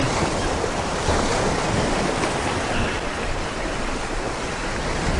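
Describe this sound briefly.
Choppy surf breaking and washing against the granite blocks of a rock groin, a steady rush of water, with wind buffeting the microphone as a low rumble.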